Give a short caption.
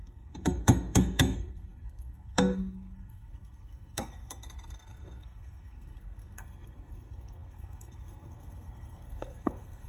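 A metal ladle scraping and knocking against a stainless steel pot while stirring tofu, kimchi and onion frying in oil, over a low sizzle.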